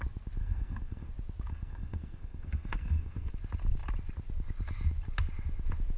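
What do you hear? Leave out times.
Mountain bike riding fast down a dirt singletrack: a constant low rumble from the tyres on the dirt and the shaking of the bike, with frequent rattling clicks and knocks as it goes over bumps.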